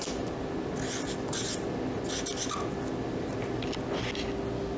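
Felt-tip marker writing on lined paper: a few short scratchy strokes in bursts about a second apart.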